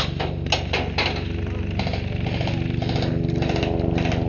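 A steady motor-like hum, with scattered sharp clicks and knocks over it. The loudest knocks come in the first second and a half, and lighter ones follow near the end.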